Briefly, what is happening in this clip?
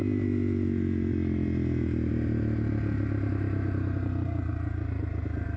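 Yamaha TW200's air-cooled single-cylinder four-stroke engine running steadily under way.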